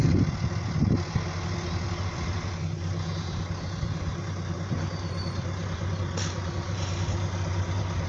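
Diesel railbus engine idling, a steady low hum at low revs, while the railcar waits for the level crossing ahead to activate.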